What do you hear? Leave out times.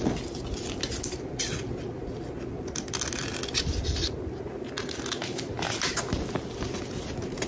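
Dried pampas grass stems rustling and a clear plastic bubble balloon being handled, with scattered small clicks and scrapes.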